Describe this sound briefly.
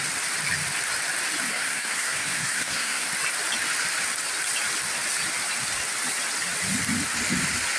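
Heavy rain pouring steadily onto corrugated-metal roofing and the ground, with water streaming off a roof edge. A few dull low thuds stand out now and then.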